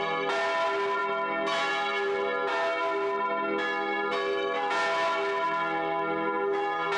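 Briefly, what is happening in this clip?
Full peal of four swinging bronze church bells tuned e', g-sharp', b' and c-sharp', cast in 1949 by the Junker foundry in Brilon, heard close up in the belfry. Clapper strikes from the different bells overlap in an uneven rhythm, each leaving a long ringing tone, so the sound never dies away.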